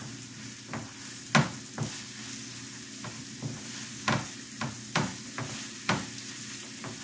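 Chopped onion sizzling steadily in a frying pan, with irregular light clicks and knocks of kitchen utensils against the pan and dishes.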